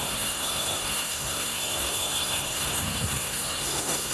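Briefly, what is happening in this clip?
Electric angle grinder with a diamond disc cutting into brick: a steady high-pitched whine with gritty cutting noise, held without a break.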